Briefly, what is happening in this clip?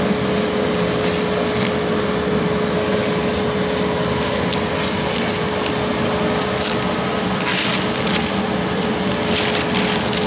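Steady mechanical hum with one constant tone, like a motor or fan running. A few short rustles and clicks.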